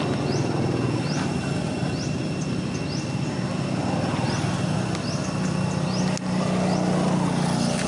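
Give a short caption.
Outdoor background noise.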